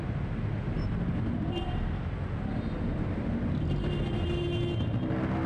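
Road traffic noise on a busy city avenue: a steady low noise of vehicle engines and tyres, with a short pitched sound in the last second.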